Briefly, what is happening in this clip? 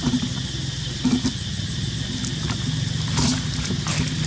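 Outdoor forest ambience: a steady insect drone with a low hum underneath, broken by a few short taps and rustles.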